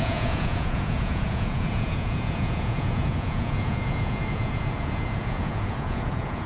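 Twin-engine jet airliner's engines running at high power on the takeoff roll: a loud, steady rumble and rush, with a faint high whine coming in about one and a half seconds in.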